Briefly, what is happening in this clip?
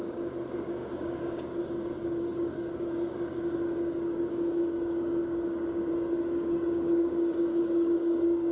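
Boeing 787 Dreamliner's jet engines running at taxi power.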